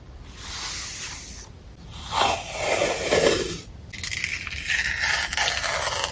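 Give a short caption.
Wide roll of printed paper tape being peeled off the roll in several long, crackly pulls. Between the pulls, quieter rubbing comes from the tape being pressed down onto a paper journal page.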